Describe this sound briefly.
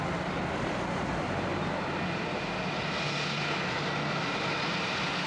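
Airbus A321's jet engines running at taxi power: a steady rushing noise.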